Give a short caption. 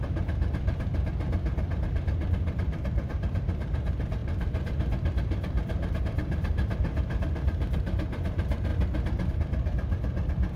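Steady engine noise with a deep rumble, running evenly without a break.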